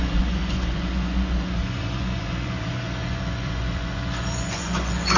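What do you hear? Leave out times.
Hydraulic RC model excavator running, its pump motor giving a steady hum.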